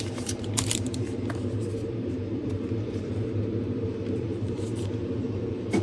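A steady low hum fills the room, with a few faint soft clicks about half a second in from a plastic card sleeve being handled and worked open.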